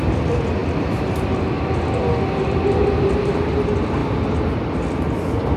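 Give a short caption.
Subway train running, heard from inside the car: a steady rumble of wheels and running gear.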